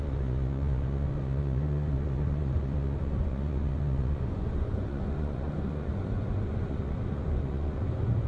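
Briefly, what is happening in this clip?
Road noise inside a moving car's cabin: a steady low engine and drivetrain hum over tyre rumble on asphalt.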